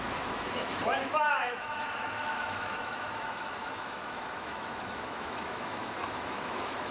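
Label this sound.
bicycle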